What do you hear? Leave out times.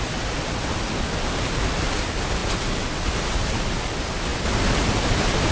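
Steady hiss of recording noise spread evenly across the whole range. It starts abruptly and slowly grows louder.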